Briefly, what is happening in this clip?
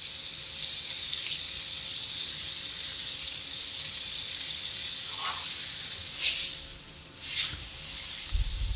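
Seasoned steak and diced sweet potatoes sizzling on an electric griddle.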